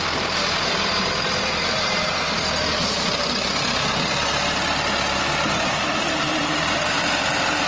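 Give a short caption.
Massey Ferguson 385 tractor's diesel engine running steadily under load while pulling a trolley heaped with sand.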